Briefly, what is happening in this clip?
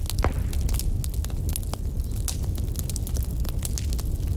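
Campfire crackling and popping in irregular sharp snaps over a steady low rumble of burning wood.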